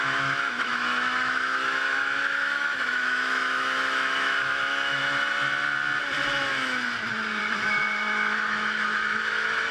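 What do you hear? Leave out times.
LMP2 prototype race car's engine, heard from inside the cockpit at lapping speed. Its pitch climbs as the car accelerates and drops back as it slows for corners, several times over.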